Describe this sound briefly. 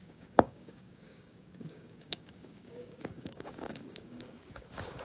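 Small plastic Lego bricks clicking and tapping as they are picked up, set down and pressed together: a string of sharp clicks.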